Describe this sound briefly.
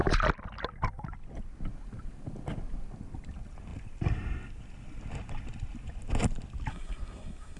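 Muffled splashing and sloshing of seawater around a waterproof action camera as a diver swims at the surface and dips under, with scattered knocks and splashes.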